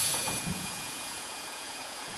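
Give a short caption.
Handheld electric angle grinder cutting and grinding a granite countertop: a steady high whine over a harsh hiss.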